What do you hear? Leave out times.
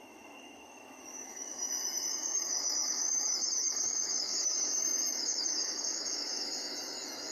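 LNER Class 801 Azuma electric train running past close by.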